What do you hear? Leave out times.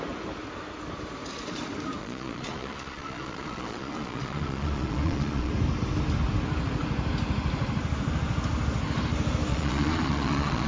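Motorcycle engine running, with wind and road noise on the microphone.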